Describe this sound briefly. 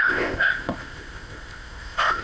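Bicycle rolling along a paved road, with rattling and scattered knocks from the bike and its mounted camera.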